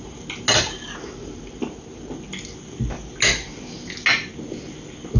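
Metal fork clinking sharply against a plate and bowl three times while eating, with a few lighter ticks and a dull low thump near the end.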